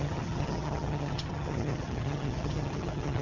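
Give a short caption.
Racing go-kart engine heard onboard over a heavy low rumble.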